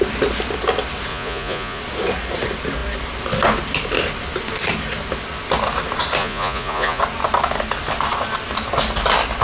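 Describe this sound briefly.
Plastic shrink wrap being slit and ripped off a cardboard trading-card box, with sharp crinkles and one long tearing rip. Afterwards only soft taps and rustles of the box being handled.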